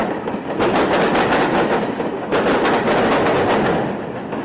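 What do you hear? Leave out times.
Freight cars of a long mixed train rolling past close by: steel wheels clatter and bang loudly over the track.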